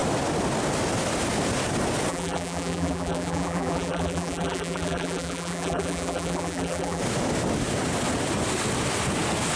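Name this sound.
surf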